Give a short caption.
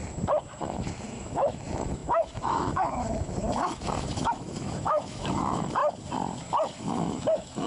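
Dogs play-fighting.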